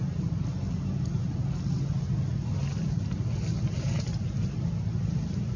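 Steady low rumble of wind buffeting the microphone, with a few faint rustles near the middle.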